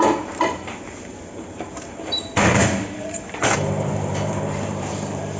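Microwave oven being started to cook a mug cake: a few light keypad clicks, a short high beep about two seconds in followed by a couple of loud knocks, then the oven starts about three seconds in and runs with a steady low hum.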